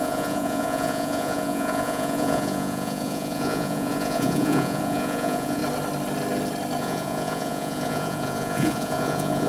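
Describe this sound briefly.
Bench grinder running with a steady motor hum.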